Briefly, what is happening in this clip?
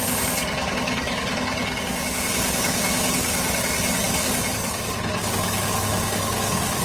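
Compressed-air paint spray gun hissing steadily as it sprays paint, over a low steady machine hum.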